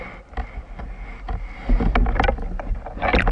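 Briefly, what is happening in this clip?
Water splashing and sloshing around the camera as a snorkelling spearfisher moves through shallow water and goes under.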